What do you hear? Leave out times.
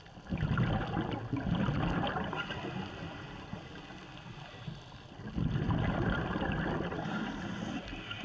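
Scuba diver breathing through a regulator, heard from underwater.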